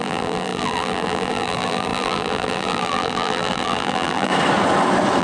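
1/6-scale remote-control M5 Stuart tank driving over gravel: its electric drive motors and gearbox whine while the tracks clatter on the stones, growing louder as it comes closer.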